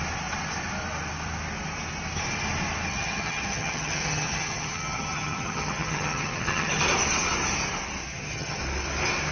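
Steady low engine hum, swelling briefly about six and a half to seven and a half seconds in.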